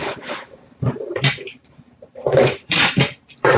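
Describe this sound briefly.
Rapid, irregular clicks and knocks of a metal trading-card tin being handled and opened, its lid taken off and the card box inside lifted out.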